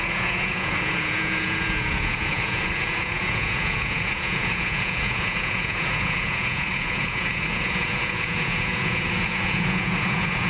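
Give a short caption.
Onboard sound of a 2007 Honda CBR600RR inline-four at racing speed, mostly buried under a steady rush of wind on the camera, with a faint engine note that rises and falls as the throttle changes.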